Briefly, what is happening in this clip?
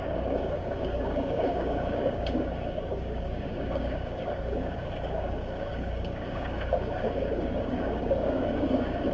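Underwater sound of players swimming in a pool: a muffled churning rush of kicking and splashing, heard through the water, over a steady low pulsing hum.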